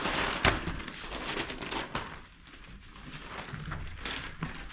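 Newspaper sheets rustling and crinkling as they are unfolded and spread flat over a table, louder in the first two seconds, with a sharp click about two-thirds of a second in.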